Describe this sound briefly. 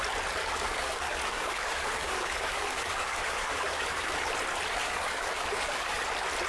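Playback of an outdoor ambience field recording: a steady, even rush of noise, with a low-end rumble underneath it that is unwanted background noise in the recording.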